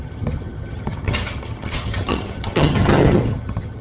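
Several short knocks and rustles, then a wooden apartment door being shut with a heavy thud about three seconds in.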